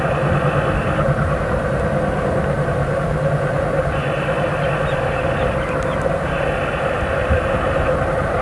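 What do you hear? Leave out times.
Two ALCo WDM-3A diesel locomotives, each with a 16-cylinder ALCo 251 engine, working an express train, heard as a steady engine drone. A higher buzzing hum comes and goes a few times over it.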